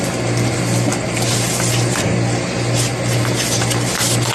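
Thick folded poster maps being handled and unfolded: light paper rustling with a few soft crinkles and taps, over a steady low hum.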